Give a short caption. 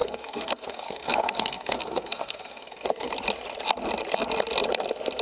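Mountain bike rattling and clattering over a rough forest singletrack: a steady rumbling noise laced with many small knocks and clicks.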